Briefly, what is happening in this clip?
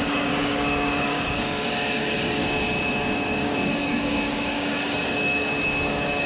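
Handheld leaf blower running steadily at full speed, a rush of air with a high fan whine, blowing water off a freshly washed mower.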